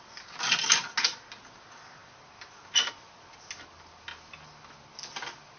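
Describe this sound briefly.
Scattered small plastic clicks and taps from hands handling and seating parts inside an opened laptop.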